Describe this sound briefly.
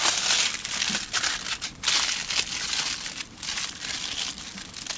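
Aluminium foil crinkling and crumpling in irregular rustles as ears of corn are wrapped in it by hand.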